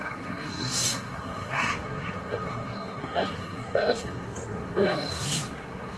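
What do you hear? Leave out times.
An American bully dog whining on and off in short, high, sliding whimpers, with a few brief noisy bursts between them.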